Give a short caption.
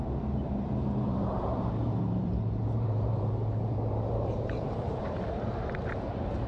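Steady rumble of highway traffic passing at speed, swelling and easing as vehicles go by.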